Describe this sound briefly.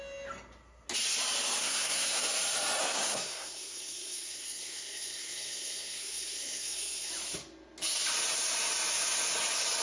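Air plasma cutter (Hynade CUT60DN) on a CNC table cutting steel plate.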